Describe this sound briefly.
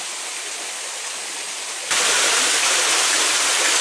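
Waterfall rushing steadily, running with plenty of water.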